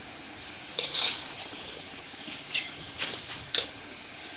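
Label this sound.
spoon and pot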